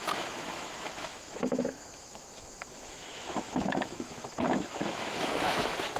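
Large squash leaves and vines rustling as they are pushed aside by hand, with several short snaps and knocks as young squash are cut from the vine and handled; the sharpest knock comes a little under four and a half seconds in.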